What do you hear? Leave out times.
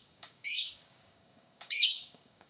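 Lovebird calling.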